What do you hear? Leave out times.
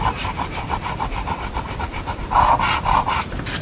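The nozzle of a plastic liquid-glue bottle rubbing along cardstock as glue lines are squeezed out, in quick repeated strokes.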